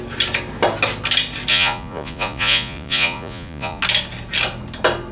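Sharp metallic clicks and cracks, irregular and about two a second, as the Chevy Aveo's wheel hub and bearing are forced apart under a hydraulic shop press, over a steady low hum.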